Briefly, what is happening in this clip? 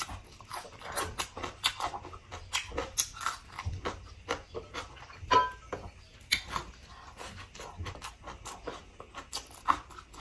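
Close-up eating sounds: chewing pork leg and crunchy raw vegetables, with irregular wet mouth clicks, smacks and crunches.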